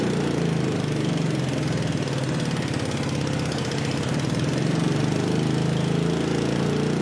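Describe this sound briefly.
Small Honda engine running steadily on wood gas from a gasifier, driving an alternator.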